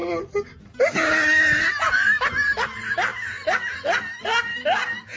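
A man laughing hard in a run of short, rising whoops, about two or three a second, after a brief wavering vocal note at the start. The laughter cuts off suddenly into silence near the end.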